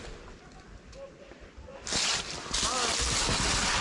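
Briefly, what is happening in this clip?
Mountain bike rolling down a trail deep in dry fallen leaves: a continuous rustling crunch of leaves under the tyres, mixed with knocks and rattles from the bike over roots and rocks.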